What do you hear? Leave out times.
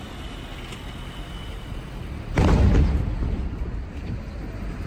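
A firework aerial shell bursting.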